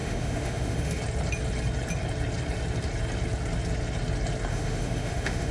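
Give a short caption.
Cream sauce simmering in a stainless steel pan on a gas burner, a faint steady bubbling, with a few light taps as grated Parmesan is spooned in.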